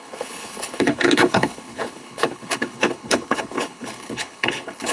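Irregular light clicks and rubbing noises of hands handling the car's plastic dashboard and console trim, some sharper knocks among softer scuffs.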